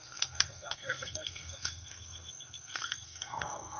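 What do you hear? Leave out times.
Steady high-pitched chorus of crickets at night, with scattered light clicks and rustles from movement through the undergrowth.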